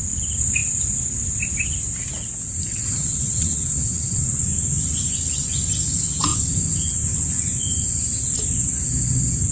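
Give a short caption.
Steady high-pitched chorus of insects over a low steady rumble, with a few faint short chirps.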